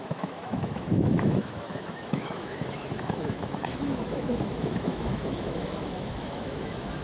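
Hoofbeats of a Haflinger stallion cantering on grass turf, with voices in the background.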